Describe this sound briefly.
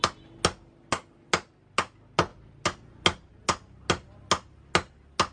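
Hand hammer forging a red-hot blade of leaf-spring steel on a steel post anvil.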